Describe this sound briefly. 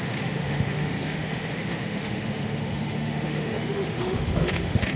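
A vehicle engine idling with a steady low hum.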